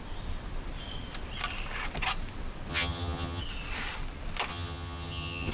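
Outdoor ambience: several short high chirps and a handful of sharp clicks over a steady low rumble.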